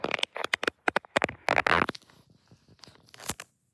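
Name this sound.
cat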